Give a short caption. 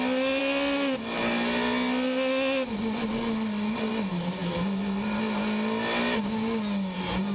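Skoda Fabia S2000 rally car's 2.0-litre four-cylinder engine heard from inside the cabin at full stage pace. The revs climb, drop sharply at gear changes and dip under braking for bends, over and over.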